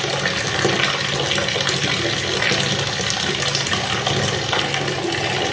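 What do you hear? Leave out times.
Tap water pouring in a steady stream into a plastic bucket partly full of water, splashing into the churning surface.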